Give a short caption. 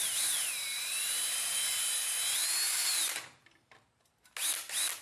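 Cordless drill drilling out pop rivets in a tiller's sheet-metal fender.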